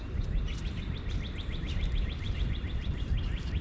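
A small bird's rapid trill, about eight short notes a second, starts about half a second in and lasts about three seconds, over a steady low rumble.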